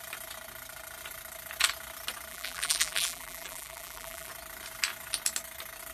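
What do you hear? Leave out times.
Wooden dominoes being set down by hand on a tile floor.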